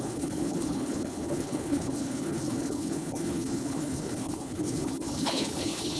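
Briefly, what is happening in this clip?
Commercial gas wok range and kitchen equipment running with a steady, loud rush while stir-fry sizzles and steams in a large wok.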